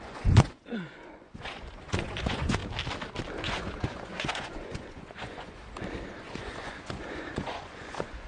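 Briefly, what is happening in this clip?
Footsteps of a hiker running uphill over rock and dry leaf litter: irregular thuds and scuffs, with knocks and rattling from the handheld camera.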